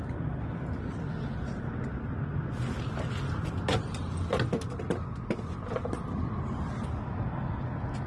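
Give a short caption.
Steady low rumble of outdoor background noise.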